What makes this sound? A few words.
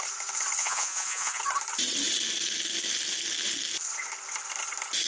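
frying sauce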